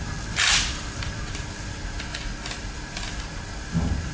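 Sparse faint clicks and ticks, with one short burst of hissing noise under a second in and a soft low thump near the end.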